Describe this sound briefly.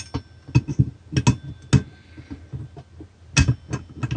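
Metal tools and parts clinking and knocking at irregular intervals, with short rings after some strikes, over a faint steady low hum.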